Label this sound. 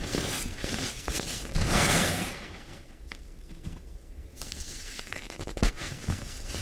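baking soda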